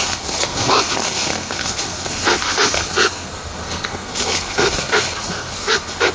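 English bull terrier puppy making a string of short, quick sniffs and huffs close to the microphone, about ten separate bursts with the loudest about a second in and near the five- and six-second marks.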